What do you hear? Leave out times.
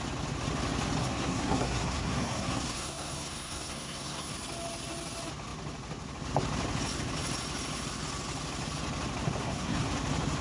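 Homemade band sawmill running, its blade ripping lengthwise through a teak board: a steady machine drone with a hissing cut on top that eases briefly a few times.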